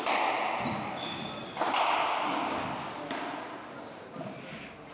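Squash rally: the ball struck hard by the rackets and hitting the court walls, two loud thuds about a second and a half apart, each ringing on in the hall, then a softer hit near the end. A short high squeak of shoes on the wooden floor comes about a second in.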